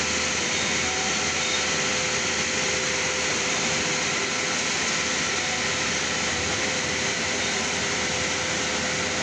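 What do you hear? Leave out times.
Luton JBS40-10-84R trailer-mounted concrete mixer pump running: a loud, steady mechanical din with a faint steady tone underneath.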